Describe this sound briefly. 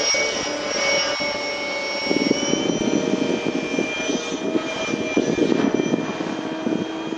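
Electric T-Rex 600 RC helicopter in flight, its motor and rotors giving a steady high whine.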